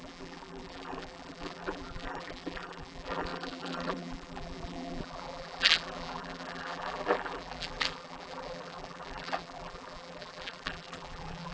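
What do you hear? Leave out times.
Hammer tapping cheap steel nails into the plywood hull panels.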